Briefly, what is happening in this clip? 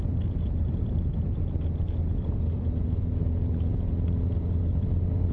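Honda CB1300 Super Bol d'Or's inline-four engine running steadily as the motorcycle rides along, under a heavy, even low rumble of wind and road noise at the microphone.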